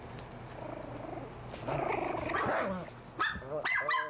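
Miniature pinscher puppy, about four weeks old, growling roughly in play about two seconds in, then letting out a few short, high-pitched yaps near the end.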